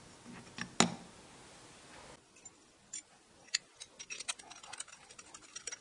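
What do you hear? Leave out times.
Small metal parts of a Honda CX500 carburetor set clicking and clinking as slides, springs and covers are handled and fitted: scattered sharp clicks and taps.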